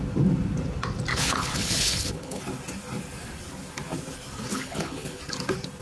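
Metal pots and utensils clinking and being handled, with a brief hissing rush about one and a half seconds in.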